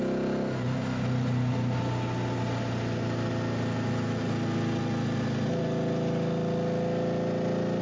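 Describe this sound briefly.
Harley-Davidson VRSCDX Night Rod Special's 1130 cc V-twin running hard on a motorcycle dyno through loud exhausts.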